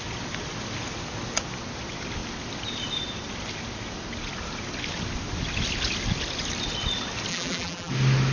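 Handmade topwater duckling lure with counter-rotating aluminium propeller blades being reeled across the surface of a pond, its blades churning the water into a light splashing gurgle. There is a sharp click about one and a half seconds in, and a low steady hum starts near the end.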